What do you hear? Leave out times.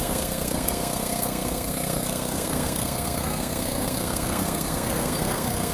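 Small gasoline engine of a motorized outrigger fishing boat running steadily at an even speed.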